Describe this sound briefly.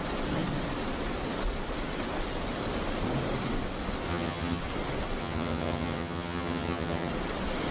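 Heavy rain beating steadily on a car's roof and windscreen, heard from inside the cabin.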